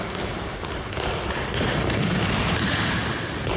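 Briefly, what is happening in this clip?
Game sounds of an indoor futsal match.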